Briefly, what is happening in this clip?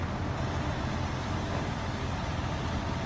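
Heavy truck diesel engines, from recovery trucks and a mobile crane, running steadily in a low drone that does not change.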